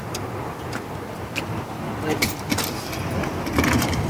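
Low steady outdoor rumble, typical of wind on the microphone, with a few light clicks and taps scattered through and a little louder near the end.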